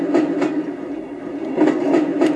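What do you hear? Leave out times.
Recorded train sound from a Magicteam white noise machine, played through its small speaker.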